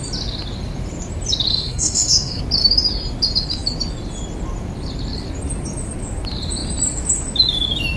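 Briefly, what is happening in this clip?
Songbirds chirping and singing on and off, in short high phrases, over a steady low background rumble.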